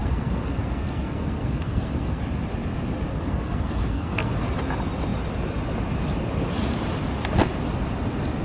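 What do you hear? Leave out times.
Steady city traffic noise, with a few brief sharp knocks scattered through it.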